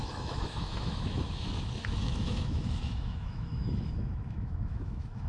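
Wind buffeting the microphone: a heavy, uneven low rumble with hiss above it.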